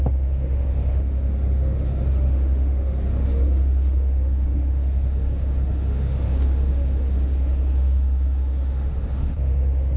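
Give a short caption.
A boat engine runs steadily, a low drone throughout. Over it a knife scrapes scales and now and then knocks sharply on a wooden cutting board as fish is cut up.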